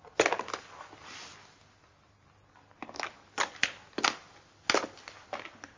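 A loud sharp click about half a second in, followed by a short faint hiss, then a string of sharp irregular clicks and taps.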